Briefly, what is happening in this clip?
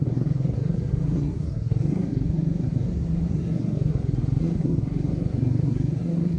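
A motorcycle engine running steadily under way, heard close up.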